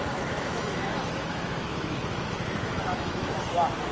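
Steady outdoor road ambience: traffic and crowd noise with indistinct voices, and a brief louder sound near the end.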